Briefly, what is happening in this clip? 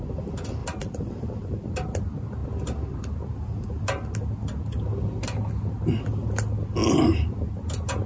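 Wood fire burning in a Soomloom MECA mini wood stove: faint, scattered crackles and ticks over a low steady rumble of the fire.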